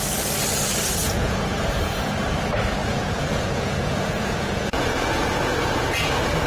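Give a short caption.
Kitchen sounds over a steady background noise.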